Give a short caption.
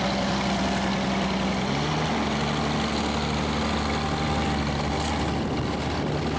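Antique farm tractor engines running steadily under load while pulling plows, the engine note changing abruptly several times as one tractor gives way to another.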